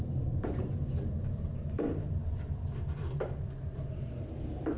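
Slow footsteps, one sharp knock about every second and a half, over a low steady hum.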